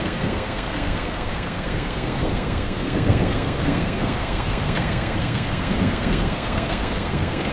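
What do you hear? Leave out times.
Steady heavy rain in a windy storm.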